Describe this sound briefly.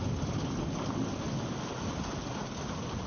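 Steady rain falling in a thunderstorm, with thunder rumbling low beneath it.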